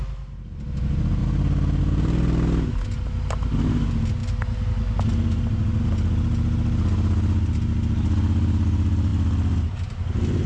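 Side-by-side UTV engine running and revving, with the revs rising about one and a half to two and a half seconds in and a few sharp knocks a little after.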